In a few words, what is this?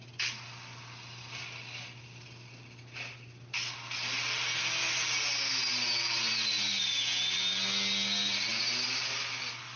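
angle grinder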